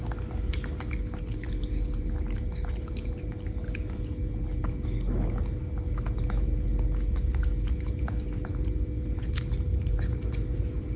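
A young macaque chewing tangerine segments: irregular small clicks and smacks of chewing.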